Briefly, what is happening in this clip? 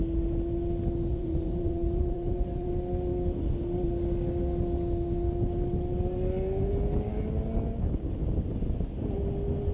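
Honda CB600F Hornet's inline four-cylinder engine running under the rider.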